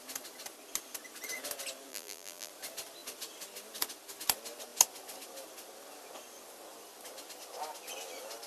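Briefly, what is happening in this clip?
A hand tool striking, chopping and scraping through dense weeds and soil.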